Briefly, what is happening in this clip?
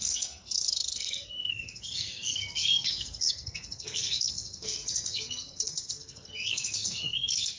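Small songbirds chirping and twittering fast: many short high notes and quick rising and falling trills, with sharp clicking notes among them.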